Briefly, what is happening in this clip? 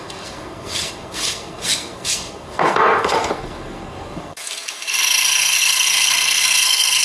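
Flat hand file rasping across the steel bevel of a knife blade clamped in a vise, in strokes of varying length.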